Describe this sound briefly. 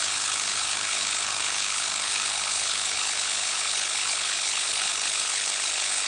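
Makita 12-volt brushed impact driver hammering a long screw into a log, running continuously at a loud steady level.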